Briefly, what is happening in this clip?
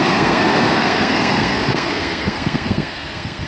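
Atlantic Ocean surf breaking and washing up the sand.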